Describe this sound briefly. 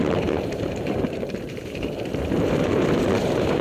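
Mountain bike descending fast on a gravel forest trail: a continuous rush of wind on the microphone and tyres on loose ground, with frequent small rattles and clicks from bumps.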